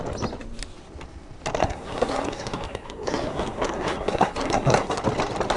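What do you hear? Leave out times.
Footsteps on a wooden plank walkway and wooden steps.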